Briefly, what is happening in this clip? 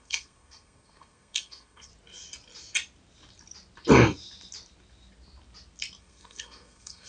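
Chewing and small mouth clicks of someone eating rice and chicken by hand, irregular sharp ticks throughout.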